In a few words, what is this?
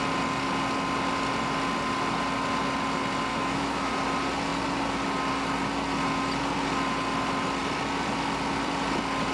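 tractor engine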